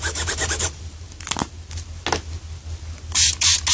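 Felt-tip Sharpie marker scribbling quick strokes on a craft mat, then a few light taps, then short, louder rubbing strokes near the end.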